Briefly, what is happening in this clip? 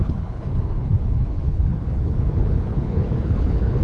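Road traffic: cars and scooters passing on a busy street, heard from a moving bicycle over a steady low wind rumble on the microphone.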